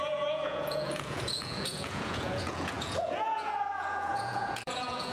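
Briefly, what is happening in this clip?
Basketball dribbled and bounced on a gym floor, with players' voices in an echoing gym.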